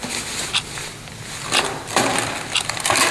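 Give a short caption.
A nylon shoulder bag being unzipped and rummaged through: fabric rustling and small clicks of the things inside being moved.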